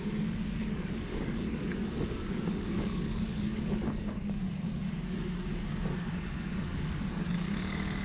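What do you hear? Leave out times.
Motorcycle engine running steadily at low speed, with road and traffic noise around it.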